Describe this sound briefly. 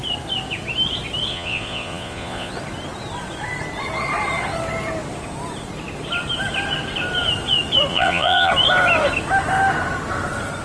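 Birds calling.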